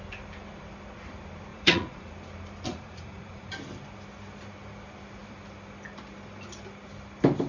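A few small knocks and clicks of paint bottles and tools handled on a craft table, the loudest about two seconds in and two fainter ones about a second apart after it, over a steady low hum of room tone.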